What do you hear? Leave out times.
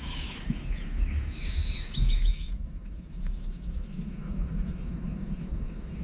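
Pre-dawn night chorus.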